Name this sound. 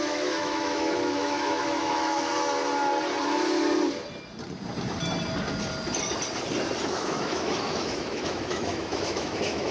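steam train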